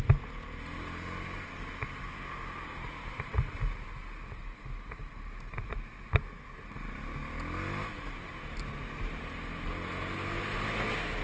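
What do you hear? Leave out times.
Motorcycle ride heard from a camera on the rider.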